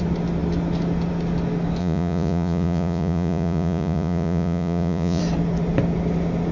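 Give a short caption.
Battery sound module of a diecast Rolls-Royce Dawn scale model playing its horn through a small speaker: several short beeps in pairs.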